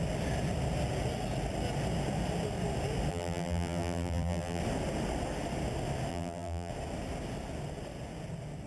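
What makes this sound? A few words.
go-kart engine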